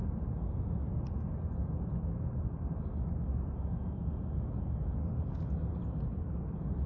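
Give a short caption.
Steady cabin noise inside an Airbus A350-900 descending on approach: a low rumble of airflow and its Rolls-Royce Trent XWB engines, heard through the fuselage.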